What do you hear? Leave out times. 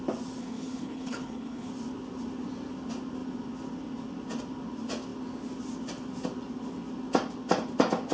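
Steel parts of a home-built radial drill knocking and clinking as the column tube is handled and set into its base.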